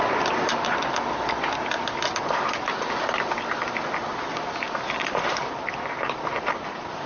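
Cat eating from a stainless steel bowl: faint, irregular crunching and clicking as it chews its food, several small clicks a second.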